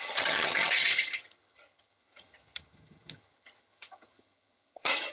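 Lit charcoal poured from a metal chimney starter into the firebox of a kamado grill, a dense rattling clatter lasting about a second and a half. Faint clinks follow, then a second, shorter clatter with a slight metallic ring about five seconds in.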